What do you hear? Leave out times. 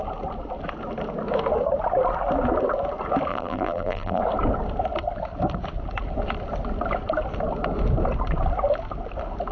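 Muffled sea water heard underwater: continuous gurgling and bubbling with scattered small clicks.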